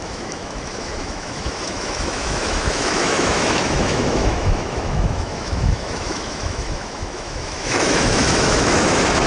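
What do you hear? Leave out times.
Small waves washing over a shallow reef, with wind buffeting the microphone.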